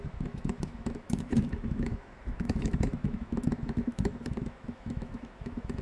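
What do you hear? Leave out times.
Rapid, irregular tapping, near-continuous with a few brief lulls.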